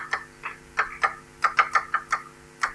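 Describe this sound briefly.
Chalk on a blackboard during writing: irregular short taps and scratches, often in quick clusters, over a faint steady hum.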